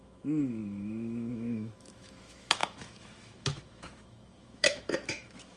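Plastic condiment bottles and a plastic cup being handled on a counter: a few scattered light clicks and knocks, with a short hum in the first two seconds and a brief rushing noise near the end.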